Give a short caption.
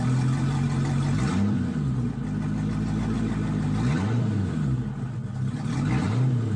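Volvo Penta sterndrive boat engine idling steadily, just after starting.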